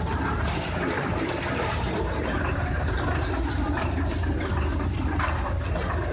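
Tractor engine running steadily under load, heard from inside the cab, as it pulls a small square baler picking up hay in second gear, the baler's machinery adding a dense mechanical clatter.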